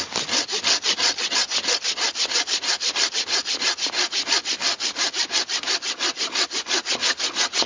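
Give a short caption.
A hand saw cutting through a dead wooden branch in rapid, even back-and-forth strokes.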